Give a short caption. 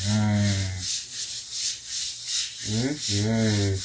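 A man humming a low, closed-mouth "mmm" of enjoyment while eating.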